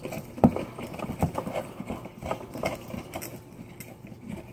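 Light, scattered clicks and rattles of hard plastic being handled as a GoPro Hero4 in its waterproof housing is worked loose from its plastic mount, with one sharper click about half a second in.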